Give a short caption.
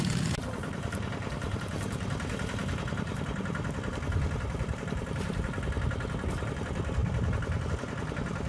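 Engine of a long, narrow river motorboat running past, growing louder as it comes close.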